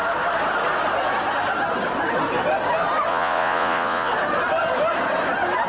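Audience laughter: many people laughing together without a break.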